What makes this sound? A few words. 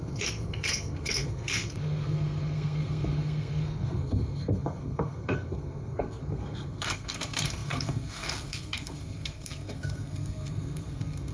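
spoon and bowl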